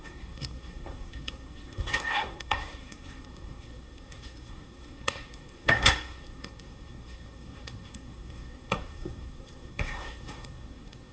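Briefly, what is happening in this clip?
A utensil stirring and scraping food in a pot, with scattered knocks and clinks against the cookware.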